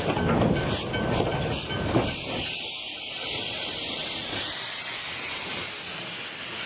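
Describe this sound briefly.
Narrow-gauge steam locomotive and carriages of the Puffing Billy railway moving slowly past. First the carriage wheels rumble on the rails.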